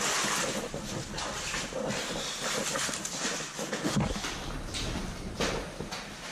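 Cavers' footsteps in rubber boots on a wet, stony cave floor, with scuffing and clothing rustle and a heavier knock a little after four seconds.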